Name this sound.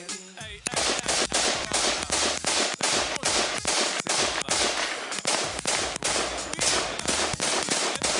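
rifle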